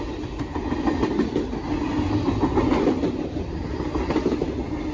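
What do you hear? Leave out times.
Freight train cars rolling past, their wheels clattering over the rail joints in a repeating rhythm over a steady rumble.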